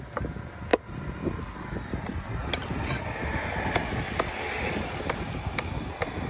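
Heavy curved cleaver-like knife cutting through a large fish fillet and striking a wooden log chopping block: sharp knocks at irregular intervals, about ten in all, the loudest a little over half a second in, over a steady low rumble.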